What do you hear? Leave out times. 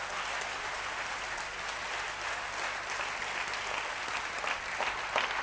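Audience applauding.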